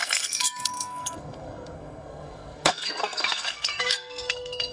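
A 6-lb sledgehammer smashes an orange ceramic mug, with a sharp crash and then the high clinking and tinkling of shards scattering and settling. A second crash comes about three seconds in, followed by more tinkling of ceramic pieces.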